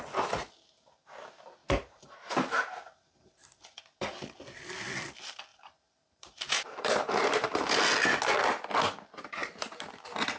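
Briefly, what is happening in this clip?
Cardboard box and plastic packaging being handled: irregular bouts of scraping, tearing-like rustle and crinkling, with a few sharp knocks in between.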